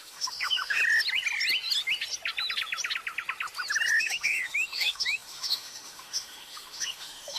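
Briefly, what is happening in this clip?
Many songbirds singing and chirping at once, densely overlapping: rapid trills of quickly repeated notes and short sliding whistled calls, keeping up without a break.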